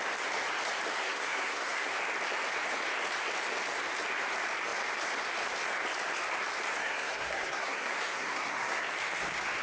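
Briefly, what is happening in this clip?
Audience applauding steadily and without a break, the dense clapping echoing in a church.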